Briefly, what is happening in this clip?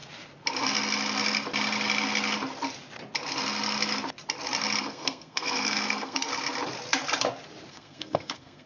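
Pfaff sewing machine topstitching around the cuff of a boot made of stiff material.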